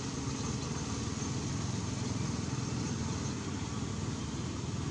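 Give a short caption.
Engine noise of passing motor vehicles over a steady rumble, swelling and fading several times.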